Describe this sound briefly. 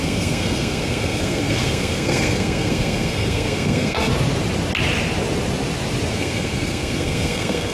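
Snooker break-off.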